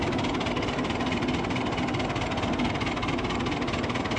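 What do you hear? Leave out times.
Live-steam miniature locomotive and its train running steadily along the track, a continuous mechanical running noise of the engine and wheels on the rails.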